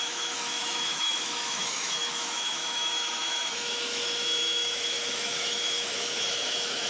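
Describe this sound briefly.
Black+Decker BDH2000PL 20-volt cordless handheld Pivot vacuum running with a steady high whine.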